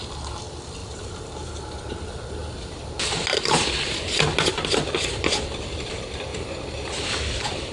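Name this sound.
kettle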